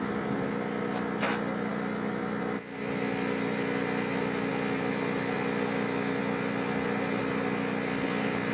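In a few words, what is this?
engine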